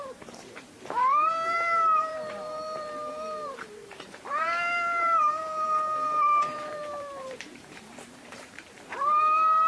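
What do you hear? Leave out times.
Two cats yowling at each other in a standoff.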